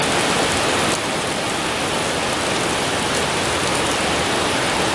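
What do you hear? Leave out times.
Steady rain from a thunderstorm falling and hissing, with no distinct thunderclap.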